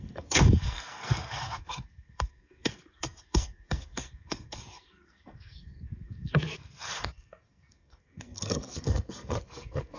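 A run of sharp knocks and clicks mixed with scraping, the loudest a thud about half a second in, broken by two short dead gaps.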